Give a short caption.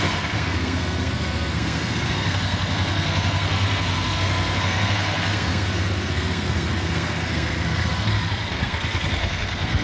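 Royal Enfield Interceptor 650's 648 cc parallel-twin engine through its stock exhaust, running steadily at low riding speed.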